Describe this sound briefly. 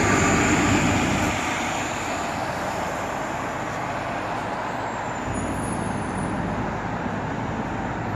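Nova LFS articulated hybrid-electric bus, with a Cummins ISL diesel and an Allison EP 50 hybrid drive, pulling away from a stop.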